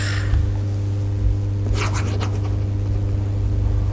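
A pen scratching on paper in a few quick strokes, once at the start and again about halfway through, over a steady low electrical hum.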